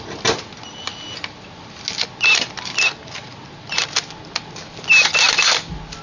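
Sharp metallic clicks and clinks of tools and parts being handled at a Honda Dash engine's cam sprocket and timing chain, a few with a brief ringing ping. The loudest, densest run of clinks comes about five seconds in.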